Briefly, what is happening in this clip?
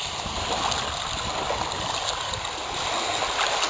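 Gusty wind buffeting the microphone over choppy lake water, with small waves splashing and lapping continuously.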